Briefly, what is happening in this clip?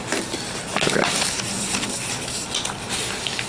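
A sheet of paper being creased and collapsed along pleats by hand: many short, crisp rustles and crackles as the folds are pressed.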